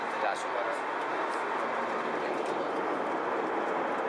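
Steady jet airliner cabin noise in cruise flight: the engines and the airflow make an even, continuous rush, with faint voices mixed in.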